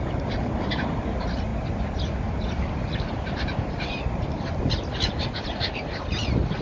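A flock of black-headed gulls calling: many short, harsh cries overlapping, several a second, growing busier toward the end. A steady low rumble runs underneath.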